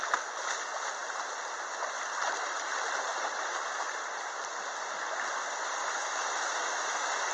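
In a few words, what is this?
river rapids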